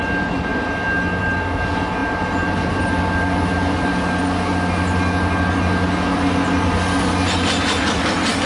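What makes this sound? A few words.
freight train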